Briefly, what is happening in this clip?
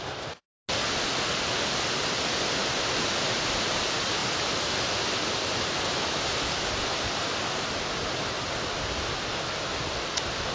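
Steady rushing noise of wind through the forest foliage.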